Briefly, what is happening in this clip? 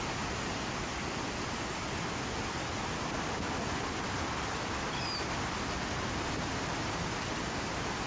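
Steady rushing wind noise on the microphone, rumbling at the low end.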